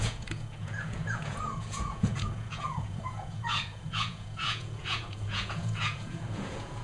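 Three-week-old Cavalier King Charles Spaniel puppies squeaking and whimpering as they wrestle, with a quick string of short, sharp yips about halfway through.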